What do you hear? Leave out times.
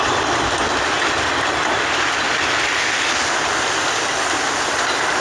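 R142A subway train pulling out of an elevated station.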